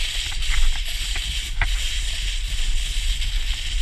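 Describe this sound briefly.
Snowboard base sliding and scraping over packed snow while towed uphill on a drag lift: a steady rough hiss over a low rumble, with a few faint clicks.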